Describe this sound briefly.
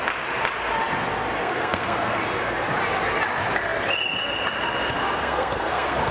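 Echoing indoor volleyball-gym ambience: repeated thuds of volleyballs bouncing and being hit on and over a hardwood court, with players' and spectators' voices and short high squeaks in the large hall.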